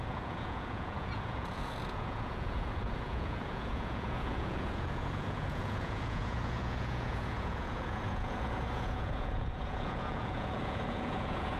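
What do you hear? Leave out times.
A line of heavy diesel lorry tractor units driving slowly past one after another, their engines rumbling steadily, with horns sounding now and then.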